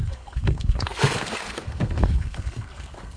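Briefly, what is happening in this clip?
Wind buffeting the microphone while a small boat moves through floodwater.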